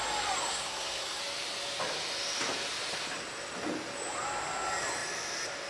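Car-body assembly line with KUKA industrial robot arms at work: a steady hiss of compressed air, with robot servo motors whining up and then down in pitch twice, and a couple of sharp mechanical clicks about halfway through.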